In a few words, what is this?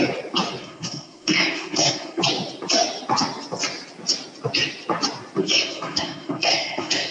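footsteps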